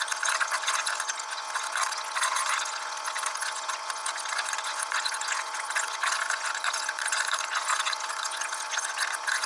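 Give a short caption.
Sunnydaze Soothing Matrix tabletop fountain: a thin stream of water falls from its spout onto the mesh grate over its basin, making a steady trickling splash with small crackles.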